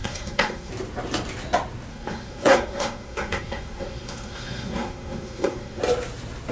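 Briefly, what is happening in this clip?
Lid of a metal paint can being pried off with a screwdriver: scattered metallic clicks and scrapes around the rim.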